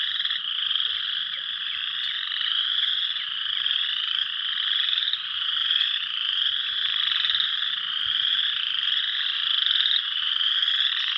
Recorded on a Zoom H4 Recorder